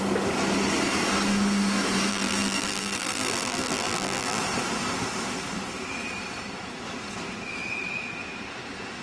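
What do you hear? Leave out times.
SBB passenger coaches rolling along a station platform, wheels clattering over the track.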